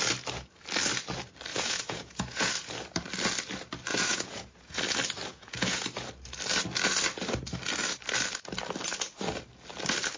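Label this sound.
slime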